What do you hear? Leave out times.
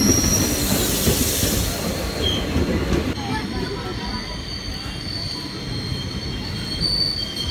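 Passenger train coaches rolling past with wheels squealing in steady high tones over a low rumble, slowly growing quieter.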